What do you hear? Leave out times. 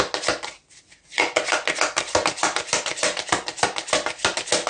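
A deck of oracle cards shuffled by hand, a fast run of crisp card flicks.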